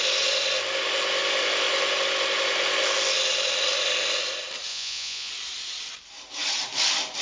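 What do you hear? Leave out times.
Sandpaper rubbed back and forth by hand on a steel knife blade, a rasping scrape of quick repeated strokes.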